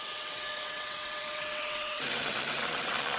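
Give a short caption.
Robot vacuum cleaners running. First the Cecotec Conga 5490.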